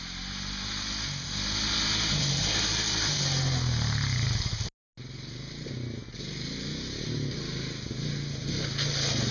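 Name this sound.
ATV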